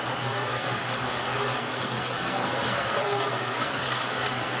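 Tap water running in a steady stream into a metal mesh strainer of wet dried petals being rinsed and stirred by hand, with a steady low hum underneath.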